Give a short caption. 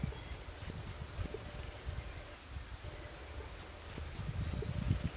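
Common kingfisher calling.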